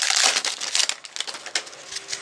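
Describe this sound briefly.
Foil trading-card pack wrapper being crinkled and torn open by hand.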